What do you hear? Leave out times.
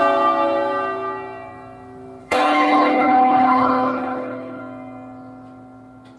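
Church bells from a ring of eight 1925 Cavadini bells, rung by hand: about eleven single strokes on different bells, each ringing out and fading.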